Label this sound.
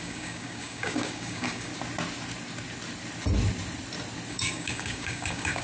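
fork stirring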